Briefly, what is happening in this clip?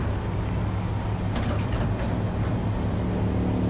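John Deere 470G track excavator's diesel engine running steadily under hydraulic load as it digs and swings loads of dirt into a dump truck.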